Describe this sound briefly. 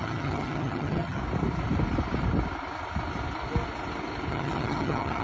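Scania fire engine's diesel engine idling with a steady rumble.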